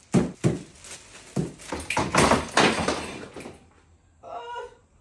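Wooden boards and workshop clutter being handled and put down: a few sharp knocks, then about a second and a half of clattering and rattling. Near the end comes a short bird call.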